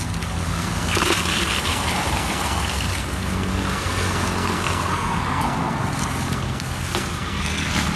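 Road traffic: a steady low engine hum with cars passing by, swelling and fading. A brief sharp noise stands out about a second in.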